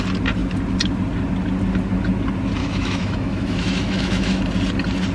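Steady low hum of a parked car's engine idling, heard from inside the cabin, with a few small clicks and soft paper-wrapper rustling from eating, and a brief knock near the end.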